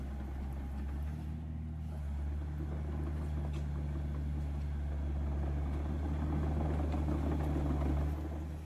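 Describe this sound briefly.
Komatsu mini excavator's diesel engine running steadily as the machine moves on its tracks.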